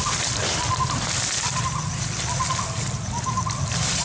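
Brief rustles of leaves and grass as two baby monkeys scuffle on the ground, with a steady background of short, high chirps at one pitch repeating about twice a second.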